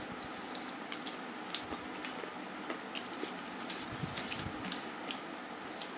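Close eating sounds of a person chewing a mouthful of rice and chicken curry, with scattered light clicks and wet smacks.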